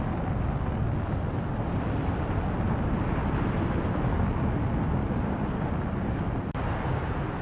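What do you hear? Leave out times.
Steady rushing wind over the microphone of a glider-mounted camera in flight, heaviest in the low rumble.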